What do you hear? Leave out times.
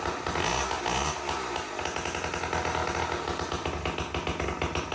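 1980s 3 hp Gamefisher two-stroke outboard starting at once and running out of the water on a stand, with a rapid, even firing rhythm.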